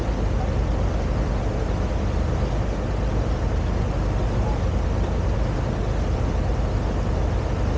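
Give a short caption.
Boat under way: a steady low engine drone with the rush of water and wind, unchanging throughout.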